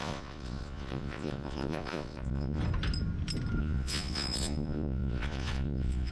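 Steel load chains and a chain binder clanking and rattling as they are pulled off a truck's headache rack, with repeated sharp metal knocks, some ringing briefly. A steady low rumble runs underneath.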